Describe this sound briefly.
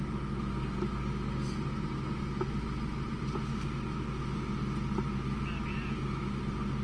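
Mazda Miata's four-cylinder engine idling steadily, heard from inside the open-top cockpit, with a few light clicks.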